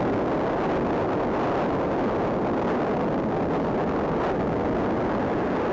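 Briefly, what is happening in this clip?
Loud, steady rush of wind buffeting the microphone of a glasses-mounted camera on a moving bicycle.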